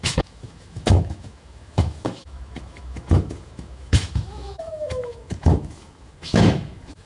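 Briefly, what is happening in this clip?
Football being kicked and landing on grass: a string of sharp thuds at uneven intervals.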